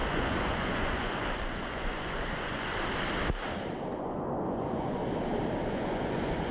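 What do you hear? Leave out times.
Loud, steady rush of whitewater in a Grade 3 river rapid, heard from the kayak running it, with wind noise on the microphone.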